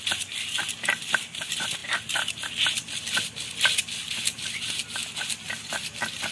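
Stone grinder (sil-batta) being rocked back and forth over soaked chana dal on a flat grinding stone: a gritty scrape with short clicks about three or four times a second as the stone rolls and knocks.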